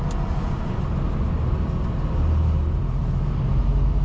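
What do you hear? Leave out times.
Cargo truck's diesel engine running at low speed as the truck pulls slowly forward, heard from inside the cab as a steady low rumble.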